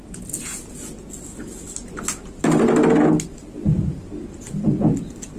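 Scattered light clicks and rustles of hands working a slingshot's cord and rubber band, with a brief louder hum about two and a half seconds in.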